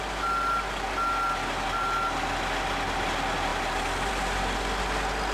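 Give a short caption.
Heavy truck running at a work site.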